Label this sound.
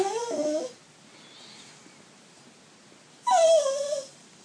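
dog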